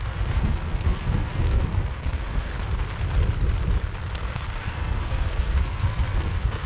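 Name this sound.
rain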